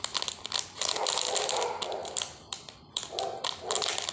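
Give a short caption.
Foil-plastic instant-coffee sachet (Nescafé Creamy White) crinkling as it is handled and shaken, with irregular crackles throughout.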